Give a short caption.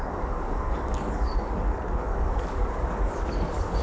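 A small bird singing in a few short phrases of quick falling chirps and thin level notes, over a steady low rumbling outdoor noise.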